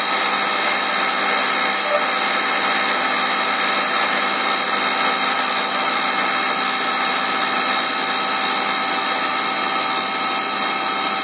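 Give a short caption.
Emco Compact 5 CNC lathe running steadily as it cuts an internal radius in 6082-T6 aluminium bar: a steady machine drone with several constant pitches over a hiss, unchanging throughout.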